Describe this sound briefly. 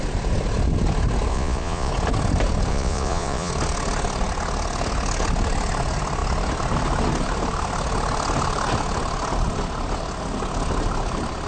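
Nilgiri Mountain Railway coach running on metre-gauge track and easing into a station: a steady rumble of wheels and running gear with uneven low thumps. A faint high whine slowly falls in pitch throughout.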